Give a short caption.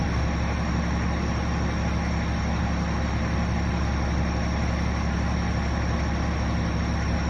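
Parked fire engine's engine idling steadily, a constant low hum with a thin steady high-pitched whine above it.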